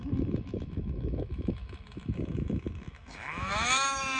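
Snowmobile engine revving hard, its pitch climbing about three seconds in and then holding high, as the rider tries to power the sled out of deep powder where it is stuck. Before the rev, a low, uneven rumble.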